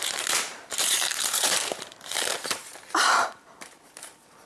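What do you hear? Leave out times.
Gift-wrapping paper being torn and crumpled as a present is unwrapped.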